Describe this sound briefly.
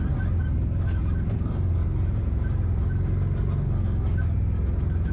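Side-by-side UTV engine running steadily while driving a rough dirt trail, with scattered knocks and rattles from the machine jolting over the bumps.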